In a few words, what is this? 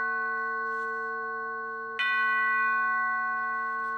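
church bell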